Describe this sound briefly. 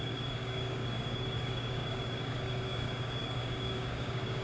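Running DLP projector.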